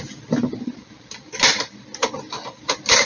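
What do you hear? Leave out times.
Plastic clicks and knocks from a Kyocera M5526 colour laser MFP being worked on by hand: toner cartridges pulled out of their slots and the front door shut.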